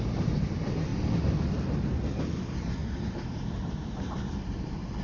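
Container freight train's wagons rolling past on the rails. The noise grows a little fainter after about half way as the end of the train, the brake van, goes by and moves away.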